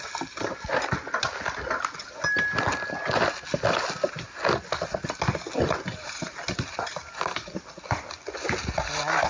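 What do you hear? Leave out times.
Cork harvesters' hatchets striking and prying the bark of cork oaks: a run of irregular sharp knocks and cracks.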